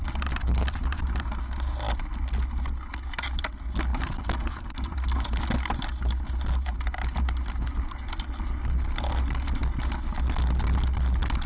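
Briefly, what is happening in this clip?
Mountain bike ridden fast down a rocky trail: tyres crunching over loose stones and the bike rattling over bumps, under a heavy low rumble of wind buffeting the microphone.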